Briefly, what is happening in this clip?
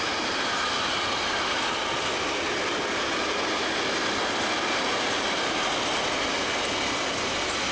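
Container wagons of an intermodal freight train rolling past at speed.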